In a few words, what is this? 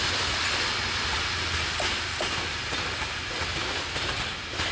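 train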